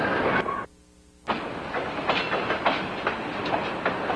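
Freight train cars rolling below, wheels clacking and knocking irregularly over rail joints. The sound cuts out briefly about a second in, then the clacking resumes.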